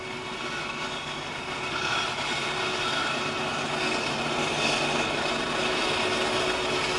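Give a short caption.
Norfolk Southern diesel freight train passing, heard through a car's dashcam.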